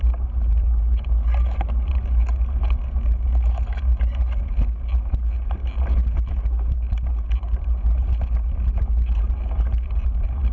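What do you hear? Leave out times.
Mountain bike riding down a dirt singletrack: wind buffets the handlebar camera's microphone in a heavy, steady rumble over the noise of the knobby tyres rolling on dirt. Sharp clicks and rattles from the bike come through now and then.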